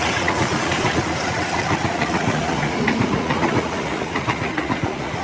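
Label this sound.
passenger train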